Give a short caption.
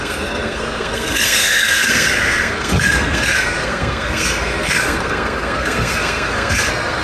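Articulated truck's diesel engine running low and steady as the tractor-trailer reverses slowly.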